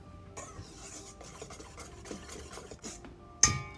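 Dry flour and sugar scraped and rasped in a stainless steel bowl for about three seconds. About three and a half seconds in comes one sharp metallic knock against the bowl, which rings briefly.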